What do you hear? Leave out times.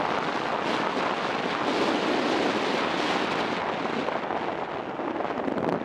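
Wind rushing over the microphone of a motorcycle riding along a road at speed: a loud, steady rush that swells now and then, burying any engine sound.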